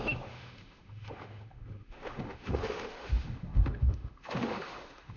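Water sloshing and splashing against a small fishing boat, with a few low thumps and knocks around the middle.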